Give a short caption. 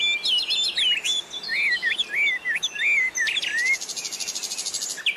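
Common nightingale singing.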